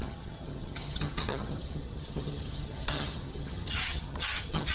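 Kitchen work at a barbecue counter as meat is sliced and orders are packed: a few sharp knocks and short bursts of scraping and rustling over a steady low hum.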